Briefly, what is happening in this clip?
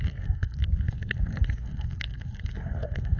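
Sound recorded underwater by a submerged camera: a steady, muffled low rumble of water moving, with scattered sharp clicks and crackles throughout.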